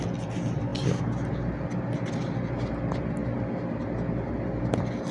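A phone camera being handled and repositioned by hand, with a few faint taps about a second in and near the end, over a steady low background hum.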